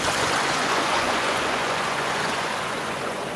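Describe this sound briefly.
Small waves of the White Sea washing up onto a sandy beach.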